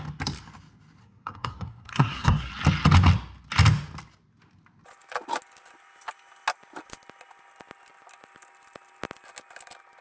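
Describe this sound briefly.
Cordless drill-driver running in short bursts as it drives screws into the jump box's plastic case, with knocks and clicks of parts being handled.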